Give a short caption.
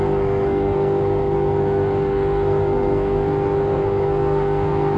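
Racing jet boat's engine running hard at a steady, high pitch, heard from on board.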